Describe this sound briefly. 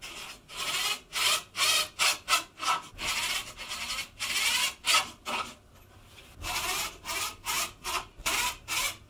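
Steel F-style bar clamps being set and tightened by hand: the screw handles turned in runs of quick repeated strokes, metal rubbing on metal.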